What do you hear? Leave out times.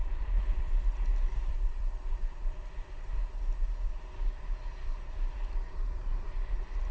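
Wind rumbling and buffeting on a GoPro's microphone as a bicycle rolls along a wet paved road, a steady, deep, unsteady rumble.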